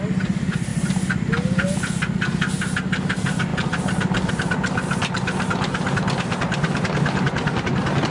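Miniature steam locomotive pulling away with a passenger train, its exhaust chuffs quickening from about two a second to several a second as it gathers speed, with steam hissing. A steady low hum runs beneath.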